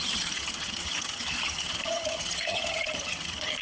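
Olive oil sizzling in a frying pan, a steady hiss with scattered crackles and pops. A faint wavering hum is heard about halfway through.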